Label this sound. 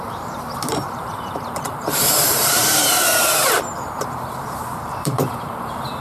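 cordless drill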